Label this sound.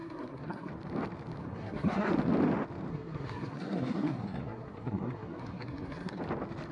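wind noise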